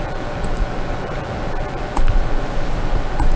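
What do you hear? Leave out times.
Computer mouse clicks.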